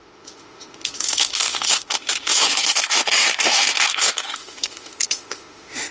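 A trading card pack's wrapper being torn open and crinkled. A dense crackling run goes from about half a second in to about four seconds in, with a sharp click just before it and a few scattered clicks after.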